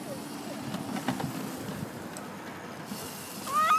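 MX500 electric dirt bike's motor and chain drive giving a steady low whir as it rides over grass, with a few faint ticks. Near the end, a child's short high rising call.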